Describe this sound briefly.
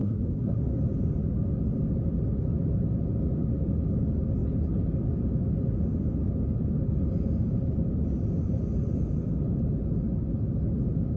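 Cabin noise of an Airbus A320-232 climbing out after takeoff: a loud, steady rumble from its IAE V2500 engines and the rushing air, with a faint steady hum on top.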